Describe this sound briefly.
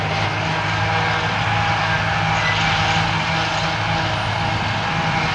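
John Deere 8800 self-propelled forage harvester running steadily under load as it chops grass for silage, with the tractor and trailer alongside.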